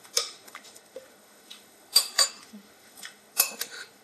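Metal spoon clinking against ceramic bowls while scooping from a soup bowl into a rice bowl: a few sharp ringing clinks, one near the start, a quick pair just after two seconds and another near the end.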